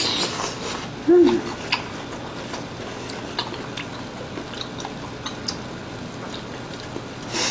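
Close-miked chewing of cooked shabu-shabu food, with small wet mouth clicks. There is a soft noisy bite or slurp just after the start, a brief hummed "mm" about one and a half seconds in, and a short breathy burst near the end.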